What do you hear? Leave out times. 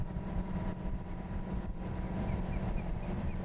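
Engine of a large multi-wheeled transporter running with a steady low hum as it rolls slowly along carrying a Space Shuttle external tank.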